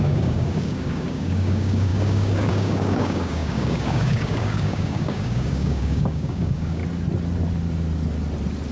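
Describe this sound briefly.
Boat's engine running as a steady low hum under wind noise on the microphone.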